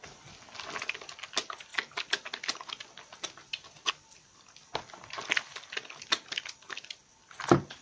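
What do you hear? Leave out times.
A soaked bar of soap being rubbed and turned between wet hands in soapy water: wet squishing with crackling foam.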